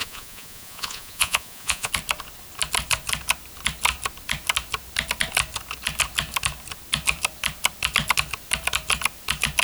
Sound effects > Other mechanisms, engines, machines
Slow Methodical Typing
Slow and methodical typing on a mechanical keyboard. Recorded using a Pyle PDMIC-78